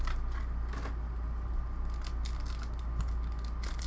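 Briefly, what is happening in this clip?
Foil booster-pack wrapper of trading cards being torn open and crinkled.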